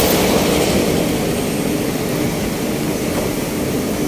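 Escalator running: a steady low mechanical hum with a faint steady tone.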